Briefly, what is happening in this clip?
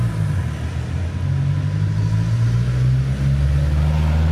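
Motor vehicle driving past with a low engine hum.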